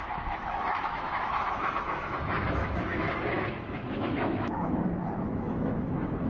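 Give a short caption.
Jet aircraft flying overhead at an air show.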